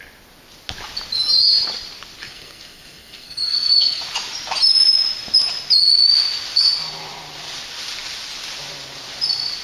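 A run of loud, high, short calls from animals up in the rainforest canopy, coming in quick succession from about a second in, then thinning to a last call near the end.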